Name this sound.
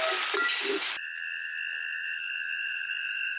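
insect chorus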